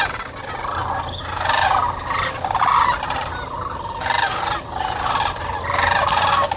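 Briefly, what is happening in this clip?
A large flock of sandhill cranes calling, with many overlapping calls running without a break and rising and falling in loudness.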